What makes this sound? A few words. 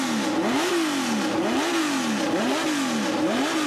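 race car engine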